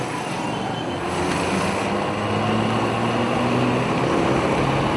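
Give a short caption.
Motorcycle engine running as the bike rides along a busy street, with road and traffic noise around it.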